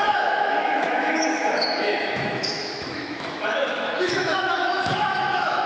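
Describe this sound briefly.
Futsal ball being kicked and thudding on a hard sports-hall floor, with players calling out to each other, all echoing in a large gym.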